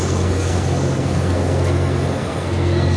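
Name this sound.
train engine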